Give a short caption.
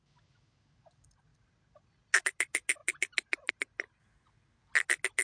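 Grey francolin calling.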